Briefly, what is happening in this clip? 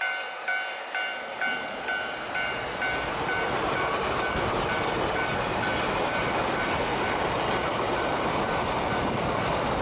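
Diesel snowplow train passing while plowing deep snow: a steady rush of running gear and thrown snow.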